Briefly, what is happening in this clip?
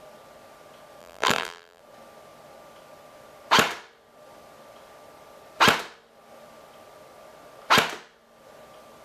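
M4-style airsoft electric gun (AEG) fitted with a Tokyo Marui muzzle velocity reduction adapter on its yellow ring, fired semi-auto through a chronograph.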